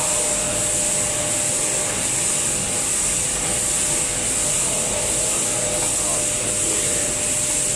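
Steady mechanical hum and hiss of machinery, with a few faint steady tones over it.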